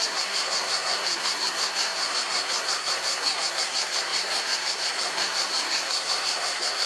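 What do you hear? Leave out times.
Italian level-crossing bells ringing in a rapid, even, continuous ring: the warning that the crossing is closed and the barriers are down for a train.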